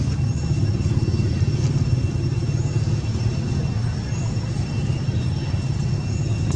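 Steady outdoor background: a constant low rumble under a continuous high-pitched whine, with faint short chirps every second or so and a few faint clicks.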